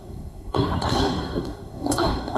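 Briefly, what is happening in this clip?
Irregular metallic clicks and clinks as a bearing puller and spanner are fitted around the bottom bearing of a ceiling fan motor's rotor, about ten separate taps.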